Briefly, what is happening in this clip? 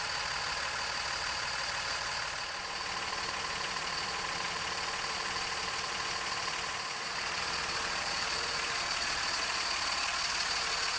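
The Mercedes diesel engine of a 2006 Freightliner M2 box truck idling steadily, with a steady high whine over the engine note.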